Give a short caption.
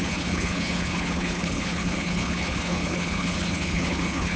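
Tractor engine running at a steady speed as the tractor drives along, a constant low drone heard from inside the cab.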